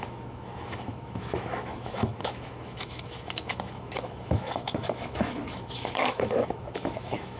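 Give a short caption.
Cardboard box being handled and turned over on a wooden table: scattered light taps, clicks and scrapes.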